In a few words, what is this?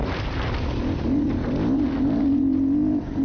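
dirt bike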